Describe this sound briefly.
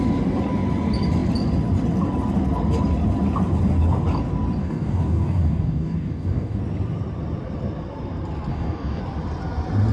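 Leipzig street trams rolling over the rails.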